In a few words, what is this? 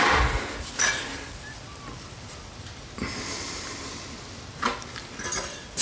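drywall knife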